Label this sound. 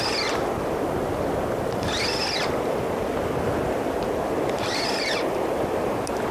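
bird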